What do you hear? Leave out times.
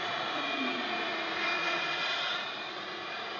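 Industrial vacuum running steadily with a whining motor and a rush of air, its hose nozzle sucking dust out of saw-cut concrete joints.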